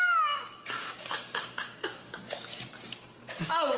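Aluminium foil crinkling and crackling in a run of short sharp clicks as it is worked on and pulled from a plastic cup. A voice sounds briefly at the start and again near the end.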